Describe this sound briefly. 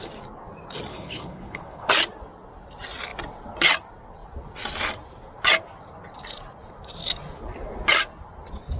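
Steel jointer and trowel scraping wet mortar off the trowel and into brick joints during pointing.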